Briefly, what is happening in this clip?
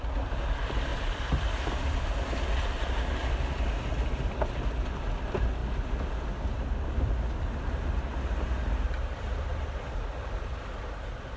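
Jeep Wrangler Unlimited driving through shallow floodwater over the road.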